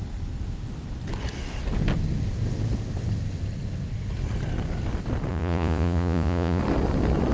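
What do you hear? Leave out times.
Motorcycle under way: a steady engine and road rumble mixed with wind rush on the bike-mounted microphone.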